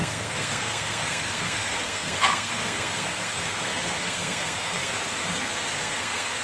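Steady background hiss with one short click about two and a half seconds in.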